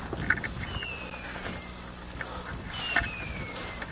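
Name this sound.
whistle call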